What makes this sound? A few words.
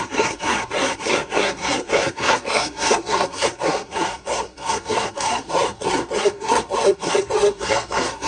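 bow saw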